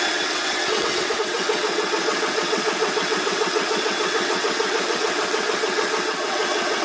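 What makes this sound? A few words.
air compressor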